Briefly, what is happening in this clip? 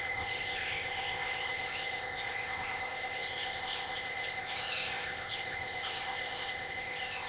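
Outdoor ambience with birds calling.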